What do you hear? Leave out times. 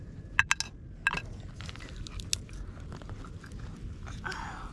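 Walnut shells being broken apart by hand to get at the kernels: scattered sharp cracks and crunches.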